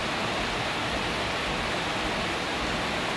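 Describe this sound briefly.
Heavy rain pouring steadily on corrugated tin roofs and trees, a dense even hiss that does not let up.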